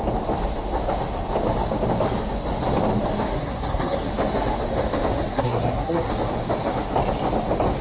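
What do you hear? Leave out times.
Nilgiri Mountain Railway train running along its metre-gauge track: a steady rumble with the wheels clacking over the rail joints.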